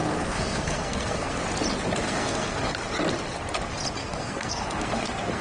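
Sprint kayak paddles splashing into the water under a steady rush of water and air, with a few louder splashes about three seconds apart.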